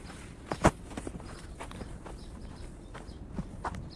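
Footsteps walking at an irregular pace. A few light steps are spread through, with two louder ones, one about a second in and one near the end.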